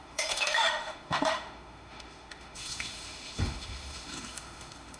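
Canned mandarin orange segments and their juice splash and slide out of a tin can into a plastic bowl of fruit, with a knife scraping at the can's rim to push them loose. There are two splashes, the louder one about half a second in and a shorter one about a second later, then a dull thump about three and a half seconds in as the empty can is set down on the stone counter.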